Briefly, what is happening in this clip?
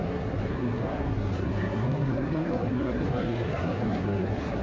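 Busy metro station walkway: loud, steady crowd chatter over a continuous low rumble of station and vehicle noise.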